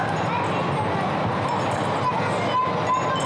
Av Calle, Bogotá, Colombia - Park in wetland in Bogota
Children's park in Bogota in a wetland Between 2 avenues with kids laughing and screaming, this place three fundamental sounds like the wind, light metal hits against floor (cars passing by fast) and traffic. We can hear also some sound signs like hanging bells that sound with strong wind, children scream, children's toys hitting the floor and a small car horn. Also for some sound marks, we can hear the kids voices, their steps, and birds in the wetland.